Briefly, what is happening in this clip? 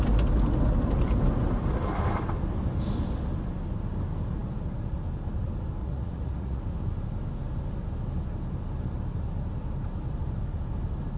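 Automatic car wash heard from inside the car's cabin: water spraying and drumming on the roof and windshield over a low steady rumble.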